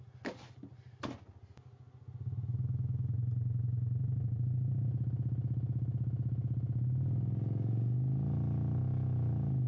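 A pair of 6.5-inch, 1.5-ohm Sony home-theater subwoofer drivers, wired in phase, start playing a loud, buzzy low tone about two seconds in, and the pitch wavers near the end. They are being overdriven hard enough to burn out a voice coil.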